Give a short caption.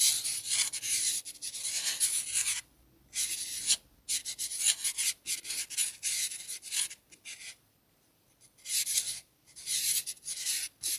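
Black marker pen scratching across paper in a string of drawing strokes.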